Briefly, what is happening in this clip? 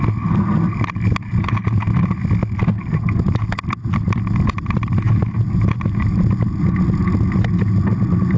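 Mountain bike rolling down a dirt singletrack, heard through a mounted action camera: a loud, steady rumble of tyre and frame vibration and wind buffeting the camera, broken by frequent small knocks and rattles from bumps in the trail.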